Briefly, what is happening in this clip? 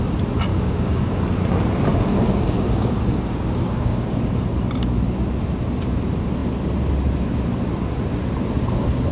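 Steady rumble of city traffic and wind on a bicycle's handlebar-mounted GoPro riding over wet pavement.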